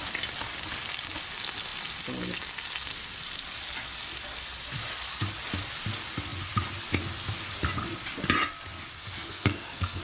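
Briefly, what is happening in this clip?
Diced carrots sizzling in hot ghee in a wide aluminium pan, with a slotted metal spatula scraping and knocking against the pan as they are stirred.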